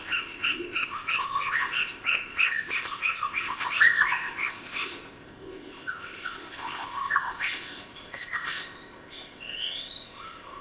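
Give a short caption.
Wild birds singing.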